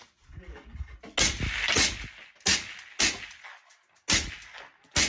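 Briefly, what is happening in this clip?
AR-10 rifle in 7.62x51 (.308) with a 20-inch barrel, suppressed by a Wix 4003 oil-filter solvent trap, firing about six shots in quick succession, each with a short ringing tail.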